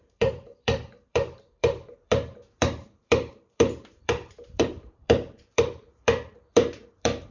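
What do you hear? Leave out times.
Round-headed mallet striking a chisel that cuts letters into stone.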